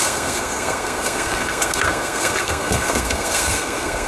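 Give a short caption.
Hazel rods being worked into a wattle wall.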